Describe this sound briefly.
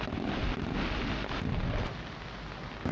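Fireworks going off in a display.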